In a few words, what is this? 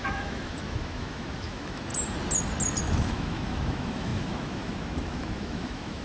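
wind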